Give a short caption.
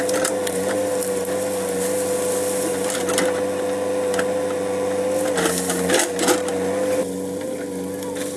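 JCB 3DX backhoe loader's diesel engine running steadily under working load, its note dipping briefly a few times, with repeated sharp cracks and snaps as the backhoe bucket tears at saplings and roots.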